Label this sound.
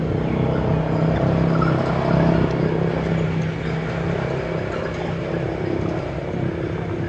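vehicle engine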